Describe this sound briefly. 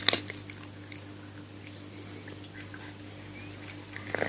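A small dog crunching dry, crunchy treats.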